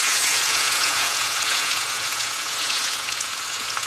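Whole seasoned chicken searing in very hot vegetable oil in a cast-iron skillet: loud, steady sizzling with scattered crackles and pops, easing slightly after the first couple of seconds.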